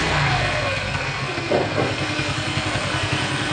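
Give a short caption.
Honda Chaly's small four-stroke single-cylinder engine running, revved up in short blips several times and dropping back to idle. It has a light 'karakara' rattle that is still there with the cam chain tensioner refitted, which the owner now suspects comes from the cylinder head.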